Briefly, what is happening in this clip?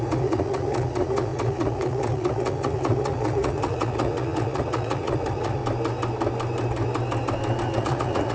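Electric sewing machine stitching a stretch stitch through stretchy lycra fabric.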